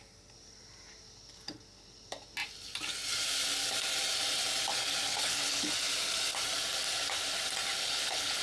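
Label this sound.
frying food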